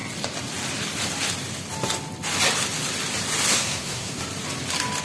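Plastic bag and aluminium foil food wrappings crinkling and rustling as they are handled, with a denser stretch of crackling from about two and a half seconds in.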